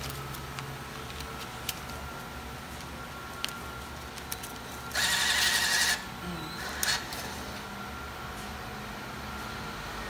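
A coin-change machine's bill acceptor drawing in a 100-yuan banknote: a burst of motor noise about a second long about four and a half seconds in, then a couple of short clicks. Under it runs the steady low hum of the laundromat's machines.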